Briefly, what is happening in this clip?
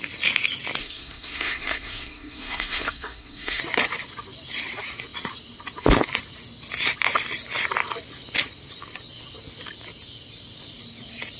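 Steady high-pitched insect chirring, with scattered rustling, scraping and clicks from hands digging termite mushrooms out of the soil.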